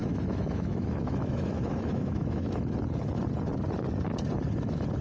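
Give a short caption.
BMW R1250 GS Adventure motorcycle under way at a steady cruise: its boxer-twin engine running evenly, mixed with wind rush on the microphone.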